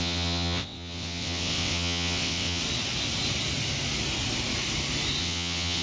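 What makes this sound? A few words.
diesel locomotive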